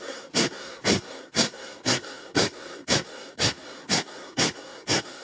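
A person breathing hard and rhythmically as recovery breathing after exercise: about two short, forceful exhalations a second, evenly paced, with softer inhalations between them.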